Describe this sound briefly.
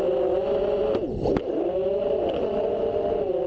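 FPV quadcopter's brushless motors and propellers whining, heard from the quad's own camera, their pitch wavering with throttle.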